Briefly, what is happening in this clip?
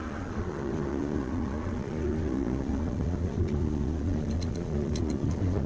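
Strong wind buffeting the microphone in a deep, uneven rumble that grows louder, over a steady low hum with a few held tones that come and go.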